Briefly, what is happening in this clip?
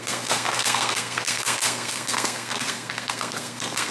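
Plant shipping packaging being unwrapped by hand.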